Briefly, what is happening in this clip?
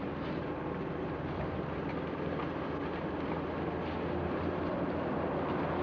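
Indistinct voices over a steady outdoor rumble.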